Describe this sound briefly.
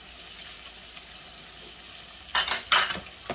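Onions and garlic sizzling steadily in hot olive oil in a frying pan.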